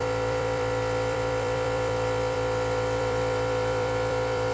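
Air compressor's motor and pump running steadily, cutting in abruptly just after the start.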